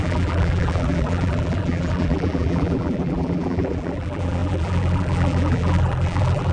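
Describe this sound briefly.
Old vehicle's engine running as it drives, a loud, steady low drone.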